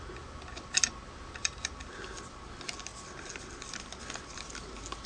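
A few light, scattered clicks and ticks of a screwdriver working a small screw of a Singer 301A sewing machine's lamp shade, with a quick double click about half a second in.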